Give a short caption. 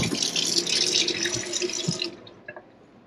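Water from a Moen Adler pull-down faucet running into a stainless steel sink, with a couple of brief dips in the flow.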